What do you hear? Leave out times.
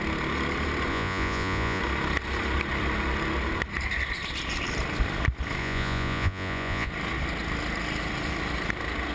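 Go-kart engine heard from on board, running hard throughout, with the revs rising and falling through the corners and a few brief sharp dips.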